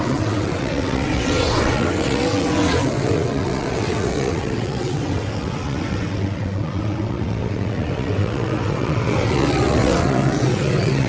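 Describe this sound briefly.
Race car engines running hard on a track. The engine pitch rises and falls continuously, over a steady roar.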